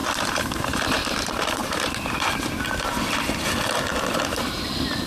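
Crinkling and rustling of a small bag of coffee beans being handled and folded shut, with scattered small clicks of the beans throughout.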